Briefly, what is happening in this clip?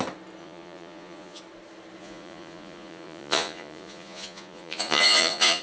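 Dishes and cookware clinking and clattering.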